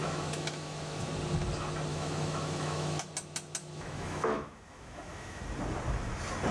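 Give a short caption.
Steady mechanical hum with a constant pitch inside a racing yacht's cabin.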